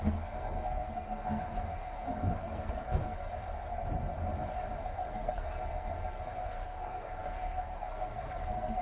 Railway wagon WC (toilet) interior